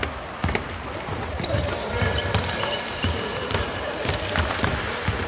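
Basketball bouncing on a hardwood court: repeated dull thuds at an uneven pace.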